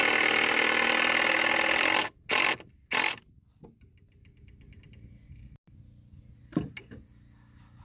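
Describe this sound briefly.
Ridgid 18V cordless impact driver sinking a screw into a wooden deck board: a short burst.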